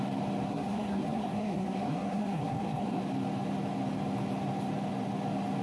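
A steady low mechanical hum from a running machine, with a few faint clicks of a chef's knife slicing steak on a wooden cutting board.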